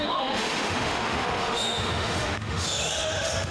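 Gym sounds of a basketball game in play: a basketball bouncing on the court, short squeaks from sneakers, and crowd voices throughout.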